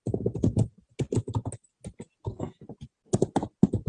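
Typing on a computer keyboard: quick runs of key presses with short pauses between them, starting a moment in.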